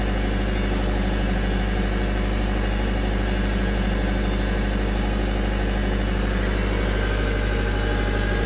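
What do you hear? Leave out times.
Two Kubota V3800T four-cylinder turbo-diesel generator sets running steadily in parallel at constant speed, each carrying about half of a 43 kW resistive load.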